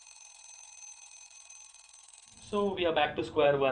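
An alarm clock ringing with a fast, rapidly pulsing ring on several fixed high tones. It stops about two and a half seconds in, when a man starts talking.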